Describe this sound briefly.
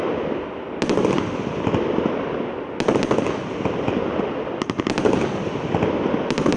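A 96-shot, 1.2-inch fireworks cake firing one shot after another.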